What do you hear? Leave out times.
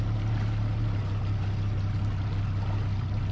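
Bass boat's outboard motor running at low, no-wake speed, a steady low hum, with water noise along the hull.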